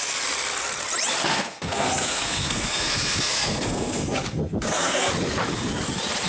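Traxxas X-Maxx electric RC monster truck driving in a concrete skatepark: a brushless motor whine rising and falling with the throttle over loud tyre and drivetrain noise. The sound breaks off briefly twice, about one and a half and four seconds in.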